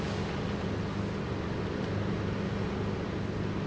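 Steady low engine hum and road noise heard from inside a vehicle's cab, even throughout with no change.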